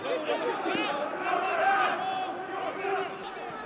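Distant shouts and calls of footballers on the pitch, several voices overlapping and echoing faintly in an almost empty stadium, growing quieter toward the end.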